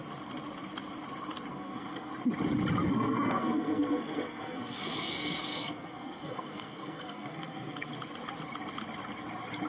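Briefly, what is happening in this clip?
Scuba diver's breathing heard underwater through the camera.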